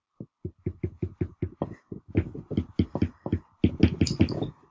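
Stylus tapping and stroking on a tablet screen during handwriting: a run of small quick taps that grows denser about two seconds in, then stops near the end.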